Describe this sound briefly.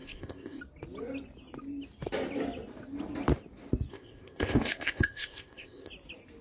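White chickens clucking and giving short calls, with several sharp knocks among them.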